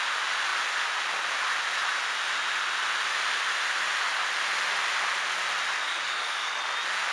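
Radio-controlled model airplane in flight, heard from a camera on its nose: a steady rush of wind and propeller noise with a faint high motor whine and a low hum, as the plane comes in low on its landing approach.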